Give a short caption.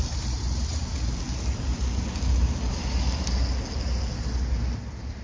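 Wind rumbling on the microphone.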